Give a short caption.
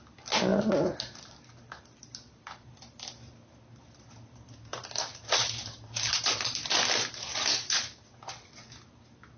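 Packaging of a boxed mascara being handled and opened by hand: crinkling and tearing of the box and its plastic wrapping.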